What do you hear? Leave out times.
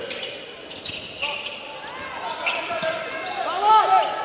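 Live court sound of a basketball game.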